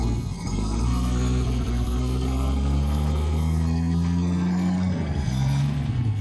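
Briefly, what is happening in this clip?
A 1959 Jensen 541R's 4-litre straight-six runs for the first time in several years. Its revs rise and fall unevenly.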